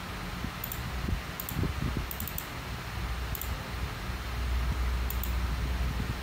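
Light, sharp clicks of xiangqi pieces being handled and tapped against one another and the board. There are about six scattered clicks, a few of them in quick succession, over a faint low room rumble.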